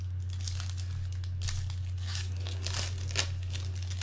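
Trading-card pack wrapper crinkling and tearing as it is opened, in a run of quick crackles with one sharper crackle near the end. A steady low hum runs underneath.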